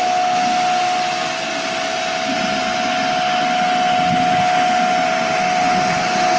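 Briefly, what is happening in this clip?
A steady mechanical hum with one constant tone, over an even wash of outdoor noise, with a few faint clicks scattered through.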